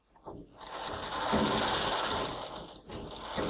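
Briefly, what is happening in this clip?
Industrial sewing machine stitching fabric at speed.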